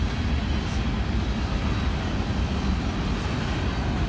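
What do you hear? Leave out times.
Manifest freight train's cars, tank cars among them, rolling past steadily on steel wheels, with a few faint clicks.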